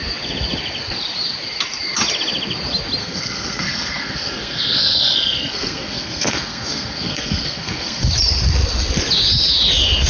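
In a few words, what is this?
samovar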